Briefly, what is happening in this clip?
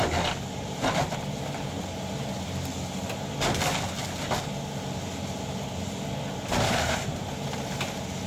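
A heavy demolition machine's engine running steadily.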